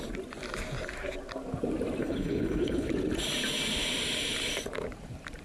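Scuba diver's breathing through a regulator, heard underwater through the camera housing. First comes a muffled, low bubbling rumble of exhaled air, then a hiss of inhalation from about three seconds in until about four and a half seconds in.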